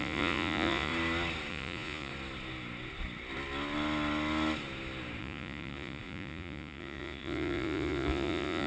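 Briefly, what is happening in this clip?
Pit bike engine heard from the rider's helmet, revving up and falling back in repeated surges as it accelerates and eases off on a dirt trail.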